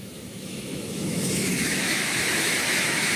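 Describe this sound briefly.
CRRC KCIC400AF high-speed electric trainset passing at speed.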